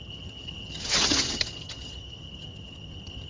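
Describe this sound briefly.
Night woodland ambience picked up by a trail camera: a steady high-pitched tone throughout.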